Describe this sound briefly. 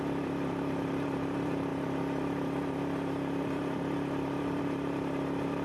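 Motorcycle engine running at a steady cruising speed, heard from the rider's seat: an even, unchanging engine hum with road and wind noise.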